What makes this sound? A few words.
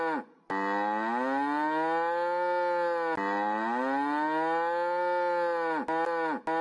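cow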